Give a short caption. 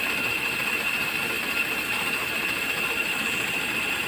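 Belt-driven bench grinder running steadily with a high-pitched whine while a glued-up fishing float blank is pressed against its grinding wheel and shaped down.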